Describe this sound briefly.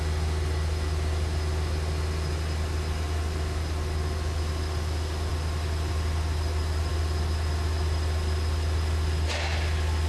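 ESCO PM III 1530 CNC abrasive-wire profile saw running while it cuts a dense polyisocyanurate foam block.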